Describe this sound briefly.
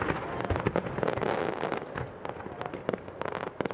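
Fireworks display: a dense, continuous barrage of bangs and crackles from many shells bursting in quick succession.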